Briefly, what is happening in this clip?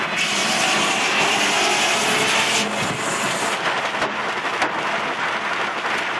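Sawmill running: a large circular saw spinning and cutting timber, with a loud, steady mechanical din.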